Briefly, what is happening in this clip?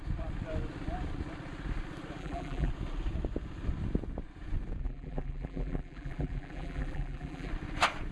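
Wind buffeting the microphone, with low voices of a group and scattered sharp knocks.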